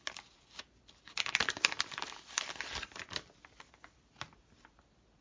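Clear plastic zip bag crinkling as a one-kilo silver bar is pulled out of it: a thick cluster of crackles from about one to three seconds in, then a few scattered faint ticks.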